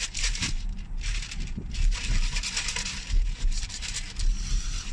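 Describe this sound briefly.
Steady low road rumble inside a moving car's cabin, overlaid with rapid scratchy rubbing and scraping close to the phone's microphone.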